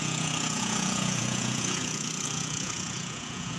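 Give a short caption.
A small engine running steadily.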